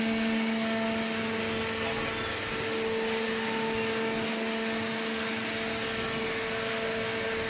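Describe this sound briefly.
Hydraulic cardboard baler's motor and pump running with a steady hum: a strong low tone with a higher tone above it over a mechanical noise.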